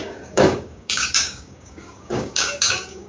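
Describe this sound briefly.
A metal spoon scraping and clinking in a small bowl as the last of the curd is scooped out, with tableware knocked and handled between strokes.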